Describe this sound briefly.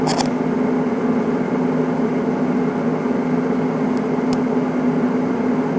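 TIG welding arc from an Everlast PowerTIG 250EX, set at about 150 amps with pure argon shielding, running continuously on steel with a steady, even hum.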